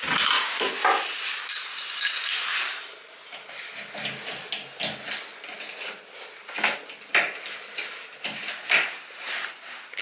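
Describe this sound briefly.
Keys jangling and scraping in a door lock, with repeated metallic clicks and rattles as someone struggles to get the door open.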